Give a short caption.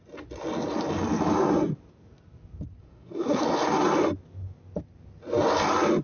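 Elk antler handle piece.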